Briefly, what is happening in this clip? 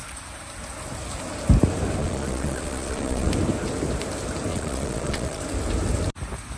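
Heavy rain falling steadily on wet pavement.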